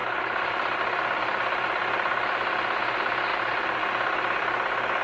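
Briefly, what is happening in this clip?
Home-movie film projector running: a steady mechanical whirr with a fast, even clatter from the film-advance mechanism.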